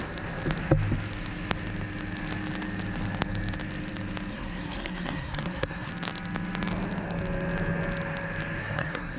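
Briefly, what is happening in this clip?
Snowmobile engine running while riding, its pitch holding fairly steady with small rises and falls, under a constant crackle of sharp clicks.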